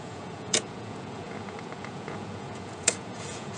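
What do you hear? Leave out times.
Scattered sharp clicks and crackles of a thin plastic RC truck body being handled while masking tape is laid and pressed onto it, over a steady hiss.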